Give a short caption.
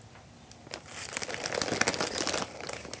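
Clear plastic bags crinkling as parts are unpacked and laid out, with faint scattered clicks and ticks of small items being handled.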